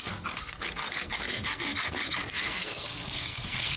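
Barnacles being scraped by hand off the bolt heads on the bottom of a lobster boat's skeg: quick rasping strokes, turning into a longer steady scrape near the end.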